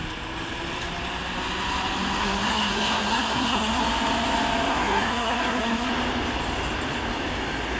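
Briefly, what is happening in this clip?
NS Plan V (Mat '64) electric multiple unit pulling away, its traction motor whine rising steadily in pitch over the rumble of wheels on track.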